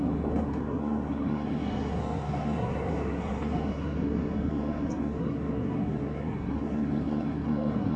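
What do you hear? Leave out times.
Kubota BX subcompact tractor's three-cylinder diesel engine running steadily at high revs while the backhoe hydraulics push the machine forward.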